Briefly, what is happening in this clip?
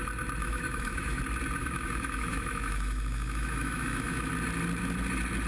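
Small single-engine airplane's piston engine and propeller running steadily while taxiing.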